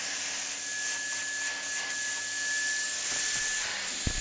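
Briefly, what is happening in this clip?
Numatic NRV 200 tub vacuum cleaner running with a steady motor whine and hum as its floor tool is pushed over carpet, with a few knocks of the tool.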